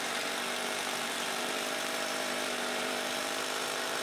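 Bosch RH432VCQ SDS-plus rotary hammer drill running steadily under load, hammer-drilling a 5/8-inch hole into hard, 50-year-old concrete: a loud, even motor whine over the rattle of the bit chiselling into the concrete.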